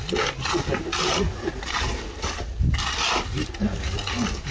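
Shovels scraping through concrete mix being turned by hand on the ground: several short scrapes, the strongest about three seconds in, over a low rumble.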